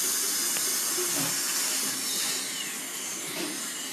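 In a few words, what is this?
dental drill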